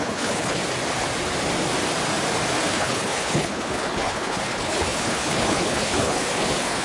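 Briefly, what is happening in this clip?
Steady wash of Lake Superior waves against the rock shoreline, with wind on the microphone.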